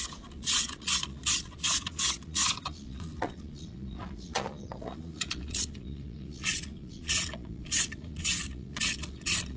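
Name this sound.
ratchet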